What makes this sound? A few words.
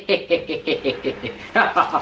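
laughter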